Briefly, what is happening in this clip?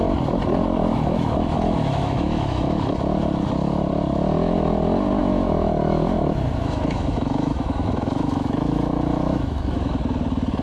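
Dirt bike engine running hard as it is ridden, the revs rising and falling through the gears.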